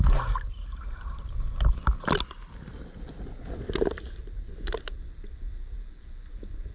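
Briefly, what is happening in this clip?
River water heard through a submerged camera: a steady low, muffled rumble with gurgling, broken by about a dozen sharp knocks and clicks at irregular moments.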